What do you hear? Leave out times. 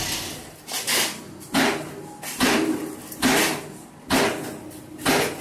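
An engine runs loudly, its pitch rising and falling.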